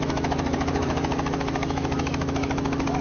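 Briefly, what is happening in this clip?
Small helicopter running on the ground with its main rotor turning at speed: a steady, rapid chop of the blades over a constant engine hum.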